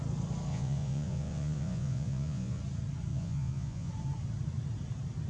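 A steady low engine hum, like a motor vehicle running.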